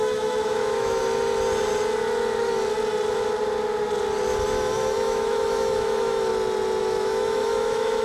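Mini quadcopter's four Tiger MN1806 2300 kV brushless motors spinning Gemfan 5030 two-blade props, heard from on board: a loud, steady high whine that wavers slightly in pitch as the throttle changes.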